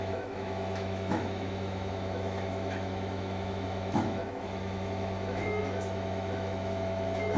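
Steady electrical hum of operating-room equipment, with a couple of faint short knocks.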